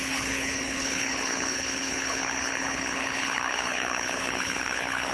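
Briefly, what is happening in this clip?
Electric RC helicopter's rotor and motor, heard from the ground as a steady whirring drone with a clear pitch while the helicopter descends toward its landing spot.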